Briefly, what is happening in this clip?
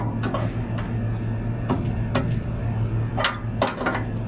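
Adjustable wrench clicking and clinking on the steel tensioning bolt and check nut of a belt-drive blower motor's sliding base, in irregular metal taps as the check nut is tightened after tensioning the drive belt. A steady low hum runs underneath throughout.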